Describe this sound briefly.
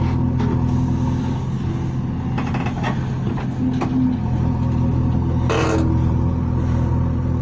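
JCB 3DX backhoe loader's diesel engine running steadily while it digs and loads.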